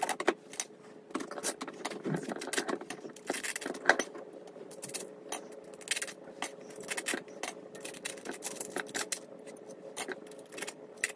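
Metal fins of an air-spaced variable capacitor clinking and rattling against each other as the stacked plates are pulled apart by hand on their threaded rods, in many short irregular clicks. A faint steady hum runs underneath.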